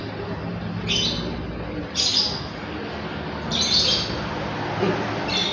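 Juvenile scops owl giving short, high-pitched calls, five in all, one to two seconds apart.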